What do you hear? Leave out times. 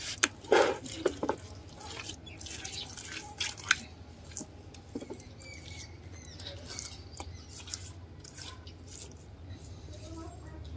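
Hand smearing and patting wet mud plaster onto a clay cooking stove: soft wet dabs and scattered small clicks over a low steady hum.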